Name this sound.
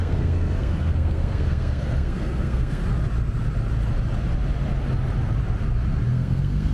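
vehicle engine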